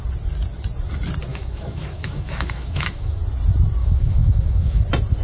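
Knife cutting a pink salmon into steaks on a cutting board: scattered light clicks and taps, with dull thumps that grow louder about three and a half seconds in.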